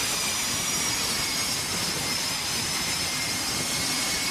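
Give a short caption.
Jet engines on an aircraft carrier's flight deck.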